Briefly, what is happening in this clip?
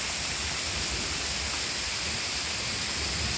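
Heavy rain pouring steadily in a thunderstorm.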